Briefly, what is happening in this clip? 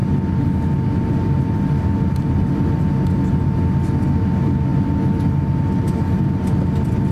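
Cabin noise of an Airbus A350-900 taxiing, its Rolls-Royce Trent XWB engines near idle: a steady low rumble with a steady two-note hum.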